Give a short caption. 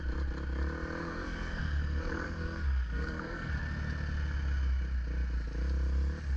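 Dirt bike engine running through a lap of a dirt track, its pitch rising and falling with the throttle, heard from a camera on the bike with heavy wind rumble on the microphone.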